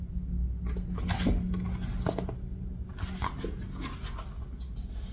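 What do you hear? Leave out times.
Paper pages of an album photobook being turned and handled.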